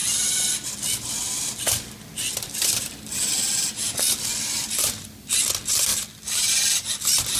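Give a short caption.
LEGO Mindstorms Rubik's Cube robot at work.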